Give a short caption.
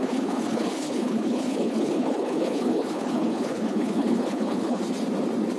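Kalni Express passenger train of Bangladesh Railway running at speed, a steady loud rumble of wheels on the rails with scattered clicks over the top.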